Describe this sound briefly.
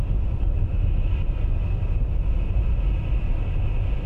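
A steady low rumble with a faint hiss above it, even throughout, with no distinct events.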